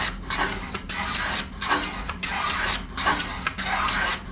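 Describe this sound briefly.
Wooden rebate plane (feuilleret) cutting a rebate along the edge of a board by hand, stroke after stroke of the blade shearing wood.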